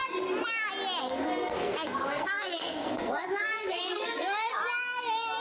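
Young children's voices calling out and chattering, high-pitched and sliding up and down in pitch, with no clear words.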